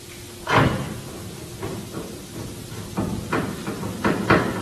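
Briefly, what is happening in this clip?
A screwdriver working in the top panel of a Sanyo top-loading washing machine.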